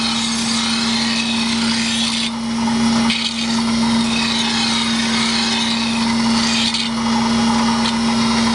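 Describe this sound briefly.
Automatic knife sharpener on a Pöttinger Jumbo loader wagon: its grinding wheel rasps against the serrated cutter knives, the grinding noise swelling and dipping irregularly over a steady hum.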